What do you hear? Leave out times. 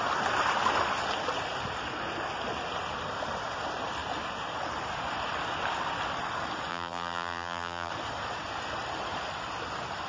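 Rainwater runoff rushing steadily down a shallow channel and splashing over rock and a concrete lip.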